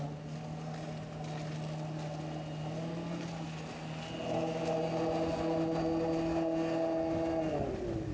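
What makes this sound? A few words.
outboard motor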